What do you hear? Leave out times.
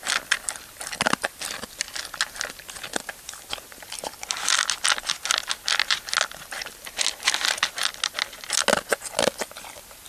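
Akita dog eating from a plastic bowl.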